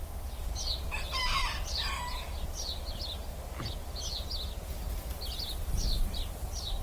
This is the sound of the enthusiastic sheepdogs herding the sheep at Burland Croft Trail. At different points in the recording you can hear the wind, the traffic on the road close by, and the low thunder of a lot of hooves moving in Unison across a field. You can also hear Tommy Isbister shouting commands to the dogs, and talking to me (some distance from the microphones) about the process of training sheep dogs. Although you can't hear what we're saying so clearly, I love the texture of chatting in this recording, because it reminds me of a lovely time, visiting with two amazing people. Tommy and Mary have been running the Burland Croft Trail since 1976, working and developing their crofts in a traditional way. Their main aim is to maintain native Shetland breeds of animals, poultry and crops, and to work with these animals and the environment in the tried-and-tested way that have sustained countless generations of Shetlanders in the past.